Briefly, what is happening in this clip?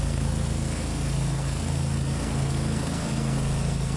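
Gas-powered pressure washer engine running steadily under load, with the even hiss of water spraying from a rotary surface cleaner onto concrete.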